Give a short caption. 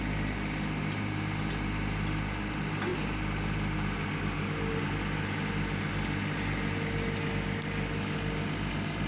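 John Deere compact tractor's diesel engine running steadily under load while the rear backhoe digs.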